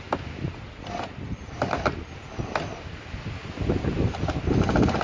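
Cordless drill-driver backing out a Torx screw on a car's air filter housing cover: a few sharp clicks and knocks, then about a second and a half of the drill running with a rattly, clicking sound near the end.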